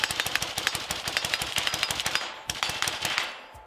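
Rifle Dynamics RD-74 Quick Hatch AK in 5.45×39mm firing a long, rapid string of shots, about ten a second. It breaks off briefly a little past two seconds in, fires a shorter second burst, then stops, the echo dying away near the end.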